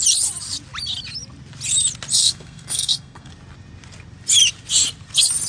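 Infant macaque screaming: about ten shrill, high-pitched squeals in quick runs, some sliding up and down in pitch, with a short break near the middle.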